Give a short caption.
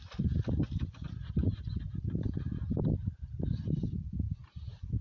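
Gusty low rumbling of wind buffeting a phone microphone.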